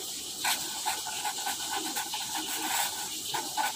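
Pen writing a word on paper over a clipboard: a faint run of short scratchy strokes.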